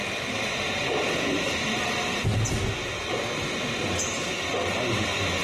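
LGB garden-railway model of a Harz narrow-gauge steam tank locomotive running slowly, its sound giving a steady steam hiss with a few short sharp bursts; faint visitor voices behind.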